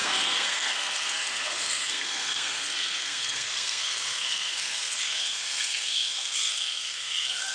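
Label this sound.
crickets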